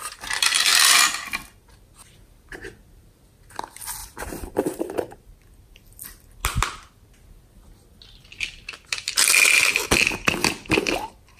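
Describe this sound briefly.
Plastic toy containers being handled and opened, with scattered small plastic clicks and knocks.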